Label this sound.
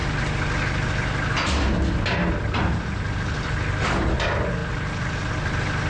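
forklift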